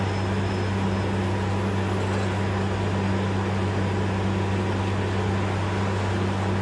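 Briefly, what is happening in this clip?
Truck-mounted borewell drilling rig running under load while drilling, its engine and compressor giving a loud, steady low drone.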